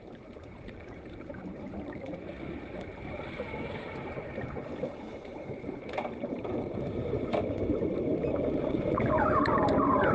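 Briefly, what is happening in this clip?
Scuba diver's exhaled bubbles from the regulator, heard through an underwater camera housing.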